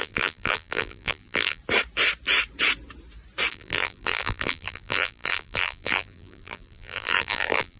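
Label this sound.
nail file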